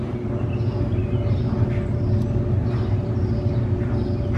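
Steady low mechanical hum with two faint steady tones in it, and short high bird chirps repeating over it.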